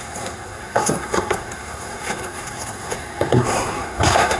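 Light, irregular clicks and knocks of a hand tool working the small plastic nuts and bolts that hold a car's front wheel-arch liner, with a sharper, louder knock near the end.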